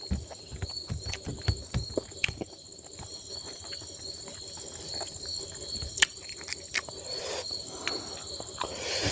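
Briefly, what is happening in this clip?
Close-up eating sounds of a person eating rice by hand: wet chewing, lip-smacking and mouth clicks, with fingers working the rice on a steel plate. Behind them, a steady high trilling of crickets runs throughout.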